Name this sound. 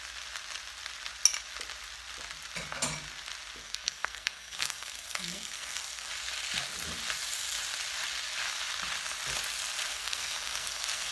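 frying rice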